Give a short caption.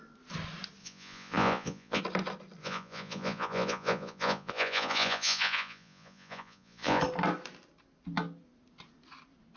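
Irregular clicks, clacks and rattles of hand work on a Honda EB6500 generator engine: a hex-bit screwdriver turning and clicking in the screws of the black plastic air-filter housing, and the plastic housing knocking as it is handled.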